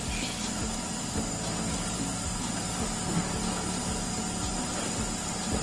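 Milking parlour machinery running: a steady hum from the vacuum pump with a regular low pulsing.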